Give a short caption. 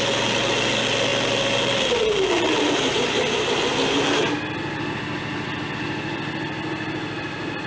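A John Deere X738 tractor running with its 47-inch snowblower engaged, with a whine from the freshly tightened roller drive chain, which the owner thinks is a little tight.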